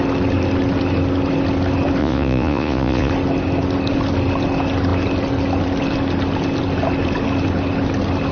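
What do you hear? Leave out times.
Tibetan singing bowls ringing with several sustained tones that slowly fade, the highest one wavering, over a steady hiss.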